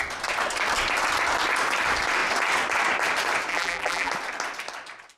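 Audience applauding: a room full of people clapping, starting suddenly, thinning a little after about three seconds and cutting off abruptly near the end.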